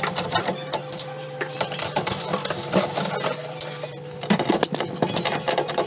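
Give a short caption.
A screwdriver taking out the screws that hold an LCD TV's power supply board to its sheet-metal chassis: irregular ticks, clicks and metal scrapes.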